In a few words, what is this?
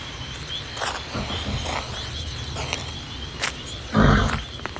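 horse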